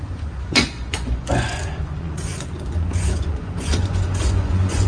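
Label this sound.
ratchet wrench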